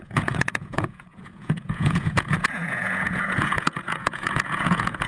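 An RC plane's airframe knocking and scraping against tree branches as it is jostled on a rope, picked up close by its own onboard camera: a run of sharp clicks and knocks, with a steadier rustling rush from about one and a half seconds in.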